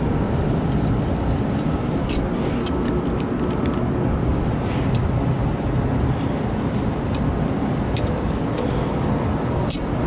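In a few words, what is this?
insect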